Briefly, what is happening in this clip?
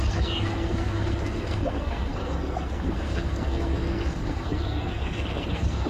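Water trickling and lapping around a small rowing boat, over a steady low hum.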